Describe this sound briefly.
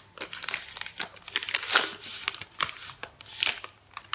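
Plastic chocolate-bar wrappers, Cadbury Dairy Milk Silk Bubbly, crinkling and being torn open by hand in irregular bursts of crackling rustle. There are a couple of soft knocks.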